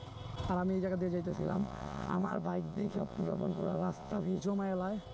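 A man talking, the loudest sound, over the low steady running of a sport motorcycle's engine at slow riding speed.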